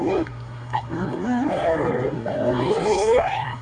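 Two Italian Greyhounds howling together in wavering, whining tones. A short rising call comes at the start, then after a brief pause a longer call of two overlapping voices that bends up and down and ends on a rise.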